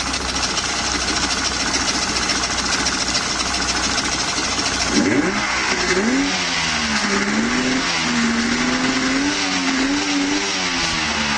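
2004 Yamaha 50 hp three-cylinder two-stroke outboard running in a water test barrel. It runs steadily, is revved up about four and a half seconds in, and its pitch rises and wavers as the throttle is worked before easing near the end.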